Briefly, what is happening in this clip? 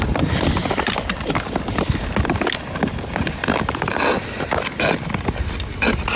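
Ice skates gliding and scraping over natural lake ice, with the tips of ski-style poles clicking against the ice in an uneven rhythm.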